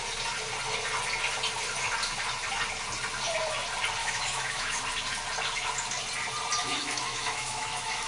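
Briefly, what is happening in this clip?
Mustard seeds crackling and popping in hot oil in a kadai.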